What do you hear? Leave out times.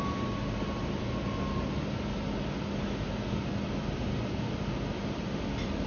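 Shanghai Metro Line 16 train running on an elevated track, heard from inside the passenger car: steady running noise with a low hum.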